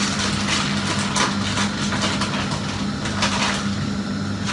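Plastic bread bag rustling and crinkling a few times as slices of bread are pulled out, over a steady low hum.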